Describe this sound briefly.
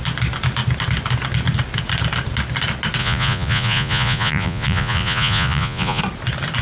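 Continuous typing on a Duck Jetfire mechanical keyboard fitted with lubed Cherry MX Vintage Black linear switches in a plastic plate: a rapid, steady run of key strokes.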